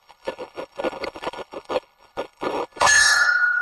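A single Taurus G2C 9mm pistol shot about three seconds in, sudden and loud, followed by a metallic ringing of several tones that dies away over about a second.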